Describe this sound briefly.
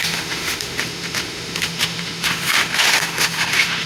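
Thin glossy pages of a paper catalogue being leafed through by hand.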